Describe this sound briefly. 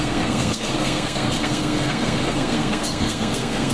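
Steady clattering noise of factory machinery running, with a constant hum.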